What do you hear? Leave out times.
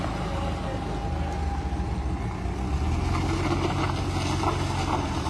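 Vehicle engine running with a steady low rumble.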